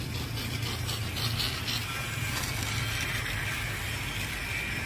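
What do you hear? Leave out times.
Toy train running on plastic track.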